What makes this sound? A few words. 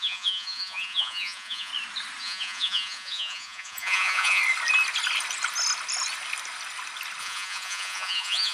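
songbird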